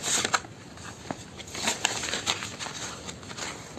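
Paper banknotes and clear plastic binder pockets rustling and crinkling as cash is handled and pulled out, with a few short light clicks and taps.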